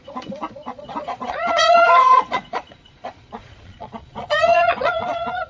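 A rooster crowing twice, each crow about a second long and a few seconds apart, over hens clucking.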